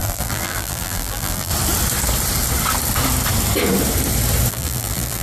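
Low, steady outdoor background rumble with faint crackling and a few light clicks, and one short louder scrape or rub about three and a half seconds in.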